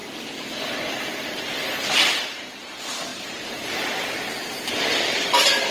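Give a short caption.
Steady mechanical noise from machinery in an industrial yard, with a few short metallic clinks and knocks.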